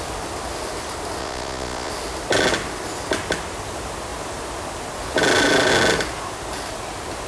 Creaking tree 1 internal and external, Vogelsang, Zehdenick, Germany - Same recording; external atmosphere sounds alone
Recorded with DPA4060 mics.
Brandenburg, Deutschland, 25 August, ~13:00